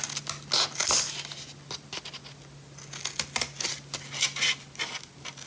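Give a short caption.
Scissors cutting through thin cereal-box cardboard in a long run of short, irregular snips.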